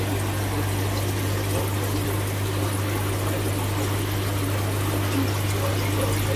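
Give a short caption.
Aquarium water trickling and pouring steadily from the tanks' filtration, over a constant low hum.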